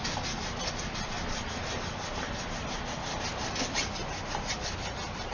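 Abrasive cloth rubbed in quick repeated strokes along the edge of a new steel scythe blade, a dry scratchy hiss. It is smoothing the edge, taking off paint, varnish and grind marks, to prepare it for peening.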